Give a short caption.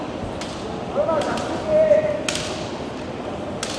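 Kendo bout: sharp cracks of bamboo shinai striking, with short shouted kiai from the fencers after the strikes, and a deep stamp of a foot on the wooden floor.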